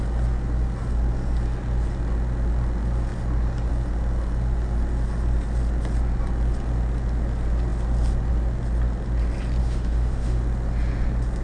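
A steady low hum, with faint soft scrapes and taps of a silicone spatula spreading meringue over a casserole in a ceramic dish.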